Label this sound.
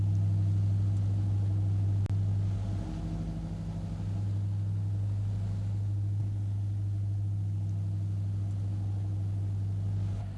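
boat engine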